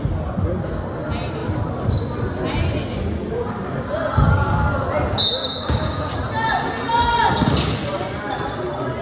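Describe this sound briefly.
A basketball bouncing on a hardwood gym floor, with short high squeaks of sneakers and the voices of players and spectators, all echoing in a large gymnasium.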